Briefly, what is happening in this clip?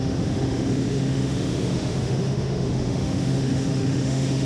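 Steady drone of a paint booth's ventilation fans with a low hum, and over it the even hiss of a gravity-feed spray gun spraying paint.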